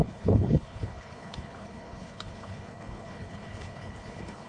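Steady hum of the hydroponic fodder machine's air-conditioning and cooling unit running, with a couple of short muffled sounds about half a second in and faint clicks as buttons on its control panel are pressed.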